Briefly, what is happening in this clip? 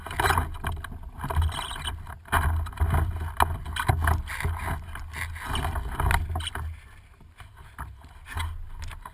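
Sea water sloshing and splashing around a waterproof action camera at the surface, muffled by its housing.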